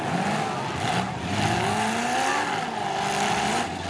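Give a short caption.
Several demolition derby pickup truck engines revving up and down over one another as the trucks accelerate, back up and ram each other.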